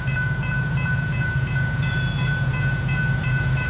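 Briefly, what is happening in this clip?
An approaching diesel freight train, its low engine rumble growing steadily louder.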